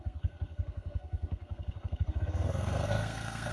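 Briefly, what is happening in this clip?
A Bajaj Boxer's single-cylinder four-stroke engine idling with a fast, even putter.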